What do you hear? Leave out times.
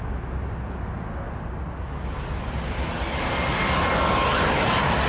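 Airbus A330's twin Rolls-Royce Trent 700 turbofans on final approach, passing close.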